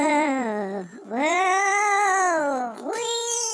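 Girls' voices singing three long, wavering, drawn-out notes, the last one rising and then falling.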